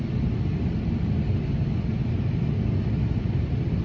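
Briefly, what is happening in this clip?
Steady cabin noise of a Boeing 787-8 airliner in descent: a low, even rumble of airflow and engines with a thin hiss above it.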